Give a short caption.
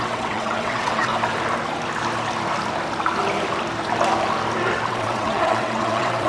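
Steady sound of running, trickling water in a polar bear enclosure's pool.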